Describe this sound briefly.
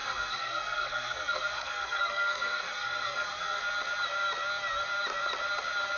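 Electric motor of a DIY 25 mm pipe feeder running steadily, a constant whine with several fixed tones, as it delivers feed from the hopper at about a litre a minute. Faint scattered ticks run through it.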